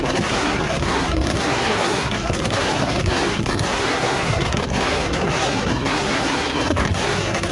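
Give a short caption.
Tamil thappu frame drums played by a drum troupe in dense, rapid strokes without let-up. The drumming is loud enough to overload the microphone into a constant distorted roar.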